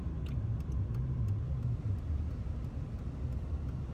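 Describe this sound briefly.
Steady low rumble of a vehicle's engine and tyres heard from inside the cabin while driving.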